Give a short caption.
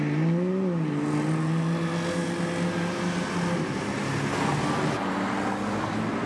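McLaren 675LT Spider's twin-turbo V8 exhaust, the car revving and accelerating past.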